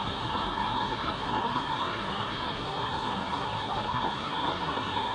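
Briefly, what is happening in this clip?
Steady, even background hiss with no separate sounds standing out.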